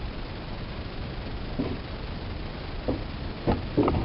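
Steady hiss of background noise, with a few faint, brief sounds in the second half.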